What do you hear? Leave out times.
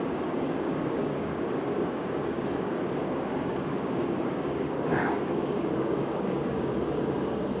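Steady rushing noise of a shop heater running.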